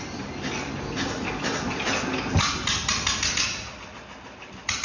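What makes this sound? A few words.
diesel engine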